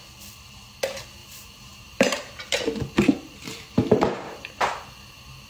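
Handling noises: a string of short knocks and rustles as objects are picked up and handled, most of them in the middle few seconds.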